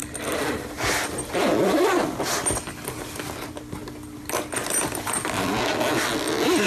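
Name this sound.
zipper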